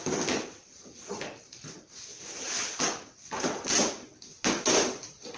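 Handling noise from a face-painting kit being laid out on a folding table: a series of knocks and clacks as cases and a lid are lifted and set down, with rustling between them. The loudest two knocks come about three and a half and four and a half seconds in.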